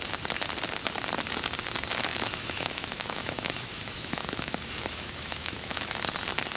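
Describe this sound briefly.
Heavy rain falling steadily: a dense, even hiss with many close drops ticking.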